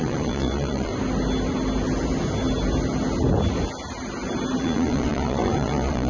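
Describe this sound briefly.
Steady rumble and hum of a metro station platform with a train standing at it, doors open, and a faint hum that comes and goes.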